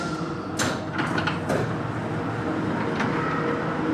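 Santiago Metro NS16 train standing in a station: a steady whine cuts off just after the start, then a quick run of clicks and knocks about a second in, as of the sliding doors releasing, with one more click near the end, over the train's steady hum.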